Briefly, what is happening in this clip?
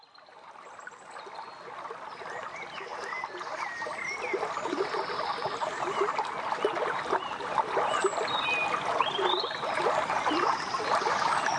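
Water flowing and gurgling along a narrow, stone-lined forest ditch.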